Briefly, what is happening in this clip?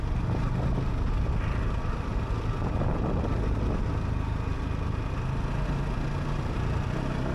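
Yamaha R125's single-cylinder four-stroke engine running while the motorcycle is ridden.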